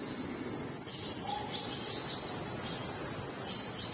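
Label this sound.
insects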